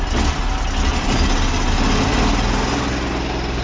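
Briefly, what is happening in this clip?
Engine of a van-mounted sewer jetter running just after starting, driving its high-pressure water pump for jetting a blocked drain.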